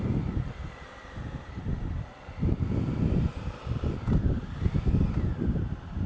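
Honda Africa Twin CRF1000L's parallel-twin engine running as the motorcycle moves slowly through stopped traffic, with uneven low rumbling surges.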